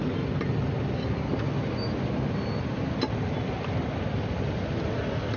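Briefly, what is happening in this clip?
A fishmonger's knife knocking a few times on a wooden chopping stump while a fish is cleaned, over a steady background din like road traffic.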